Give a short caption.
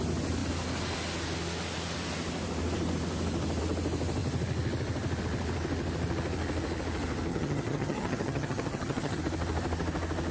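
Helicopter with a two-bladed main rotor running on the ground close by: a loud, steady drone of rotor and turbine.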